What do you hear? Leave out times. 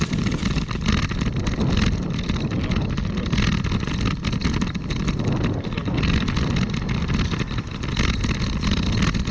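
Wind buffeting the microphone of a camera mounted on the handlebar of a moving bike: a steady, fluttering rumble.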